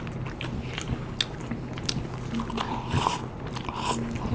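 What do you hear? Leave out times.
Ice cream being eaten at close range: irregular small mouth clicks, smacks and chewing from several eaters, with wooden spoons working in paper tubs. A faint steady low hum runs underneath.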